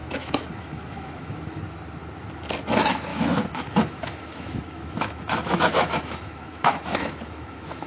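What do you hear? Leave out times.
Cardboard shipping box being opened by hand.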